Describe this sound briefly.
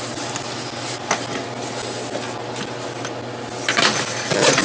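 Handling noise from a nylon camera bag and a mug being moved inside it: scattered clicks and knocks, with two busier spells of rustling and clatter, over a steady low hum.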